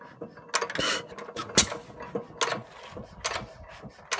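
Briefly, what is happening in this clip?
7 hp Monitor upright hit-and-miss engine running on its first run after years of sitting idle.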